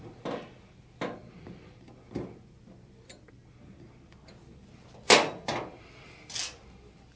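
Scattered clicks and knocks of a hand pick and a ribbed plastic shade roller tube being handled on a workbench while probing for a spring collar's hole: a few light taps in the first couple of seconds, then three louder knocks between about five and seven seconds in, the first the loudest.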